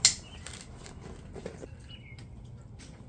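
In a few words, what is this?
dry bag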